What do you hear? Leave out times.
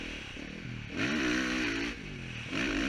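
Dirt bike engine revving hard up and down on the throttle.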